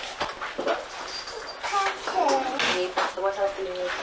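A young child's voice making short wordless vocal sounds, with one sharp click a little before the three-second mark.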